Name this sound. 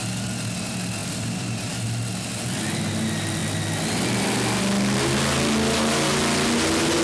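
tractor engine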